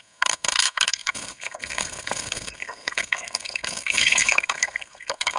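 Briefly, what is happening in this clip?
Hand-tool and workpiece handling.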